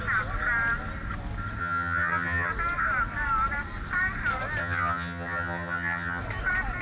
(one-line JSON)
{"title": "No., Guānhǎi Boulevard, New Taipei City - Selling snacks", "date": "2012-07-01 17:03:00", "latitude": "25.16", "longitude": "121.43", "altitude": "6", "timezone": "Asia/Taipei"}